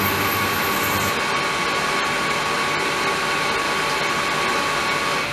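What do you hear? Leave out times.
Ultrasonic tank running with its water circulating: a steady hum and hiss with a thin high whine. The mix changes abruptly several times.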